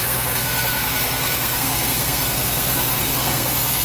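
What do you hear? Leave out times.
Homemade engine-driven bandsaw running steadily, with a strong low engine hum and a high hiss that drops away briefly a few times.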